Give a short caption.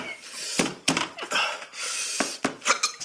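Two men coughing, sniffing and blowing out short, hard breaths in a string of sudden bursts. This is a reaction to the burn of raw habanero pepper combined with mouthwash.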